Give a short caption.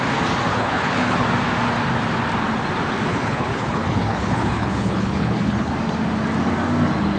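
Steady road traffic noise.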